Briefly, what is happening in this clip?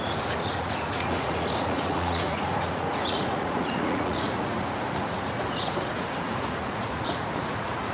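A half lemon coated in baking soda scrubbed back and forth over a cloudy plastic car headlight lens, a steady, continuous rubbing.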